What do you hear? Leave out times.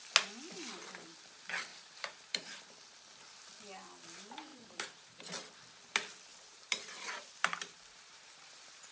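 A metal ladle scraping and clinking against a metal frying pan as a thick tomato-based beef stew with chickpeas is stirred.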